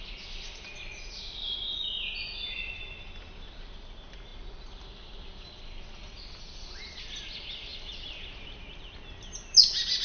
ex Soviet military base, Vogelsang - ambience after light rain
Garnison Vogelsang, ex Soviet base, on the balcony of former cinema/theater, raindrops, birds, insects
(SD702, MKH8020)